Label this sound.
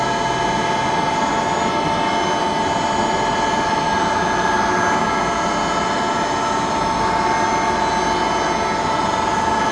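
CNC milling machine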